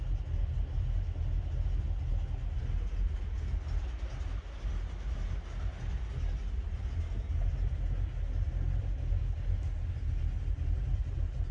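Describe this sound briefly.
A Birchwood 22 river cruiser's engine running steadily at low cruising speed, a constant low drone heard from inside the cabin.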